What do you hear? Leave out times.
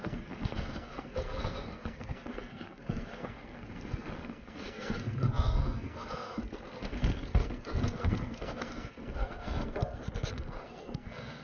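Cube Stereo 170 full-suspension enduro mountain bike riding down a rocky dirt trail: tyres crunching over dirt and rock while the bike rattles and knocks over the bumps.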